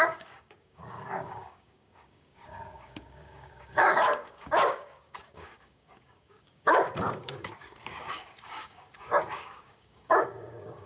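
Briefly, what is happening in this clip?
Two large curly-coated dogs play-fighting: a dozen or so short, sharp barks at irregular intervals, with low play growls in between.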